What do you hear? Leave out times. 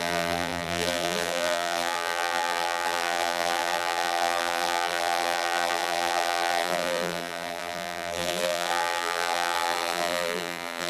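Sur-Ron electric dirt bike's motor and drivetrain free-revving with the rear wheel spinning in the air.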